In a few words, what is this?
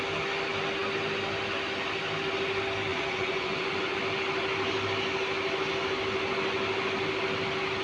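machine hum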